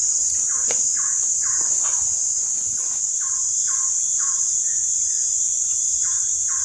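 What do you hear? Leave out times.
A steady, high-pitched chorus of insects.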